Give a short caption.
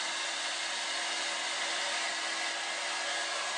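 Handheld hair dryer blowing on damp hair: a loud, steady rush of air with a constant motor hum underneath.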